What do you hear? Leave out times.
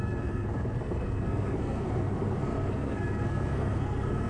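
Helicopter engine and rotor noise heard from inside the cabin: a loud, steady deep drone with a few thin steady whines above it, as the helicopter comes in low over a dirt helipad to land.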